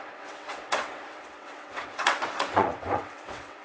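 A slab of upholstery foam being handled and set down onto a wooden settee base: scattered knocks and rubbing, with the heaviest thump about three seconds in.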